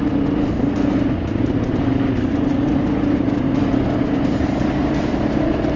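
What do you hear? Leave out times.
Dirt bike engine running on a singletrack trail with many sharp knocks and rattles over the terrain.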